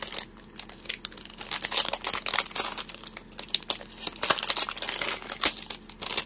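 Small clear plastic bead bag crinkling and rustling in the hands as it is opened, in irregular spells of crackles with short lulls.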